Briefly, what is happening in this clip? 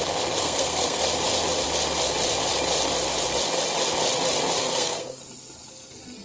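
Electric hand blender's chopper attachment running steadily as it purées a sauce in its bowl.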